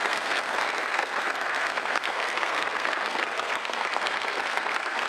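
Audience applauding: dense, steady clapping that holds at an even level.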